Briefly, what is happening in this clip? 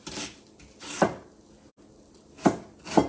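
Kitchen knife chopping onion on a wooden cutting board.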